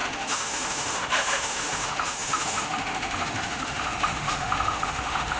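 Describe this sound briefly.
Angle grinder working steel.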